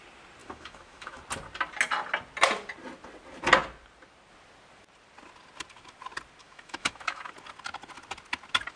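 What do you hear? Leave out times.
Wire bundles, plastic connectors and a sheet-metal panel being handled inside a claw machine cabinet: scattered clicks, rattles and knocks.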